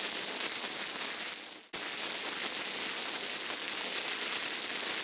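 Ground firework fountain hissing and crackling steadily as it throws out sparks, cutting out for an instant about two seconds in and then going on at once.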